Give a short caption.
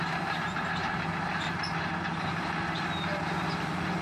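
Komatsu D65PX crawler bulldozer's diesel engine running under load as it pushes soil.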